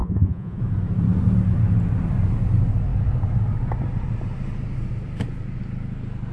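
Volkswagen GTI MkV's turbocharged four-cylinder engine and road noise, heard from inside the cabin while driving. It is a steady low hum that slowly fades, with a few light clicks.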